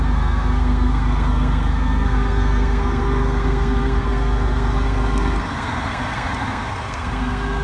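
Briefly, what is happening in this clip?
Class 6400 diesel-electric locomotive engine running as the loco moves slowly past, a low rumble with steady droning tones.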